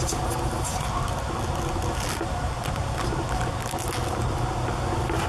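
Outdoor ambience: a steady low rumble with scattered short, sharp, high-pitched ticks and chips.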